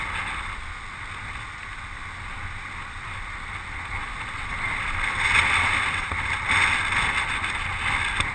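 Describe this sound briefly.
Steady rush of wind over the microphone of a camera on a road bicycle moving at racing speed, swelling and easing, with a low rumble of road noise beneath.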